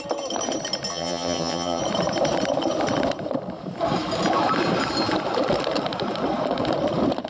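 Cyclocross bike rattling and clattering over rough ground, heard from a camera mounted on the bike, with many small knocks and clinks.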